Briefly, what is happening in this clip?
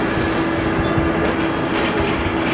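Ilyushin Il-76 jet freighter's four turbofan engines at takeoff power: a loud, steady jet roar with a hum and a high whine.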